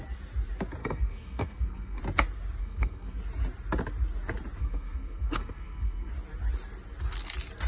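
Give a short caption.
Hands handling a hard plastic microphone carrying case: scattered clicks and knocks as it is lifted and opened, over a steady low rumble.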